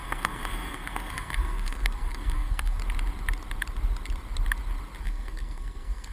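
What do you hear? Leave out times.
Wind buffeting a helmet-mounted action camera as a skier glides through snow, with the hiss of skis sliding over the snow and scattered small clicks.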